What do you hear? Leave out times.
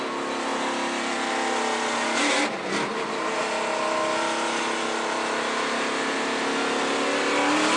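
NASCAR Cup stock car's V8 engine heard from its in-car camera, running at a steady pitch at restart pace.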